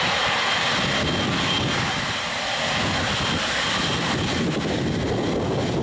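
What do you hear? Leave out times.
Airliner engines running loud and steady, a rushing rumble with a thin high whine, mixed with wind buffeting the microphone.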